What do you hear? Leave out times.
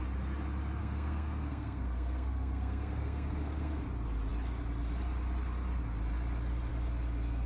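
International DT466 inline-six diesel of a straight-piped Blue Bird school bus idling steadily just after a cold start, a low, even rumble.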